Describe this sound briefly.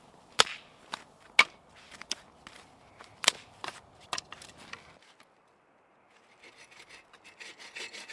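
Dead, dry branches snapping with sharp, irregular cracks as they are broken off a fallen dead tree by hand.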